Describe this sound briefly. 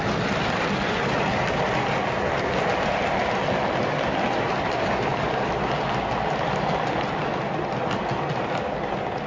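HO-scale model train, a C57 steam locomotive model hauling five coaches, running past on the layout track: a rolling rumble of metal wheels on rail with many small clicks.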